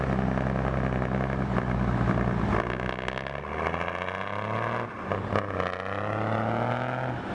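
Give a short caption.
Heavy diesel truck engines running and revving up and down as trucks drive off a ferry barge up the loading ramp, the engine pitch rising and falling with the throttle.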